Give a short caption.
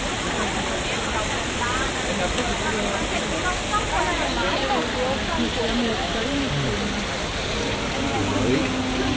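Water from a large marble fountain's jets splashing steadily into its basin, under the indistinct chatter of a crowd.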